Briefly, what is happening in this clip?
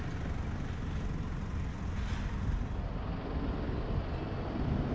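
City road traffic.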